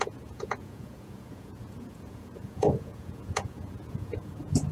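Computer mouse clicking: a handful of sharp, separate clicks, including a quick pair under a second in, with the loudest a little under three seconds in.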